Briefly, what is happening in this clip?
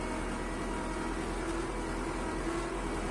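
Fiat 640 tractor's four-cylinder diesel engine running under load as it pulls a mounted plough through the soil, heard from inside the cab.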